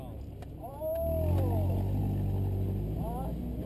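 BMW 318i (E36) four-cylinder engine picking up about a second in and running steadily as the car pulls away, with a long drawn-out excited shout over it and more voice shortly before the end.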